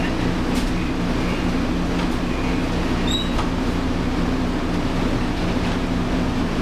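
Steady low mechanical hum of a running machine, with a few faint clicks.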